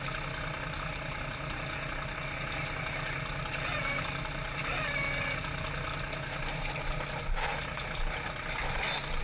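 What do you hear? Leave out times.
Fishing trawler's engine running steadily, with gulls calling now and then overhead.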